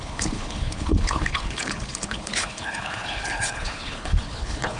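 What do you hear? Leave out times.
A bell pepper being torn by hand and its pieces dropped into an aluminium pot of meat: scattered snaps and soft thuds.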